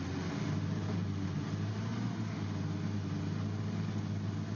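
Engine and drivetrain of a UAZ off-road vehicle heard from inside its cab, driving at a steady pace: an unbroken low drone.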